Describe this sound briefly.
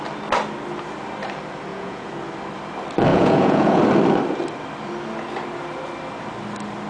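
Paintballs poured out of a Vlocity Jr. paintball loader into a cardboard shoebox.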